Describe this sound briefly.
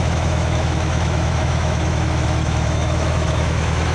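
A fire truck's engine running at a steady speed, driving its water pump, with a steady hiss over it.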